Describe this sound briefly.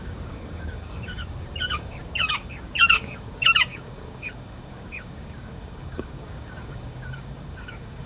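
Japanese (Coturnix) quail chirping.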